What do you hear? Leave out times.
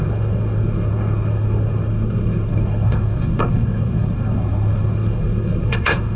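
CAT 303C CR mini excavator's diesel engine running steadily under hydraulic work as the arm swings and handles a felled tree.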